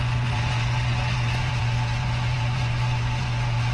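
Metal lathe running steadily with its three-jaw chuck spinning: a loud, even motor-and-gearhead hum with a strong low drone, switched on just before and holding constant speed.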